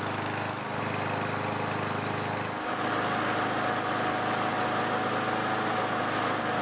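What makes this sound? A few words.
lawn mower engine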